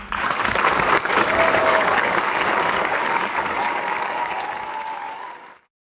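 Concert audience applauding, breaking out suddenly just after the start and tapering off, then cut away about five and a half seconds in.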